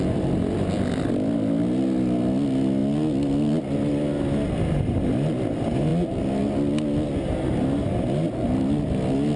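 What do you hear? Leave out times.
Motocross dirt bike engine heard on board, revving up and down over and over as the rider accelerates, shifts and backs off through the track's turns.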